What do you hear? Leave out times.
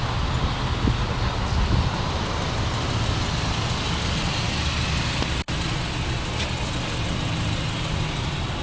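A 2010 Honda CR-V's 2.4-litre four-cylinder engine idling steadily, a continuous low rumble heard from outside the vehicle.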